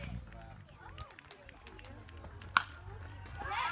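A single sharp crack of a baseball bat hitting the pitched ball, a little under three seconds in, over faint background voices. Voices rise into shouting near the end as the batter runs out a hit.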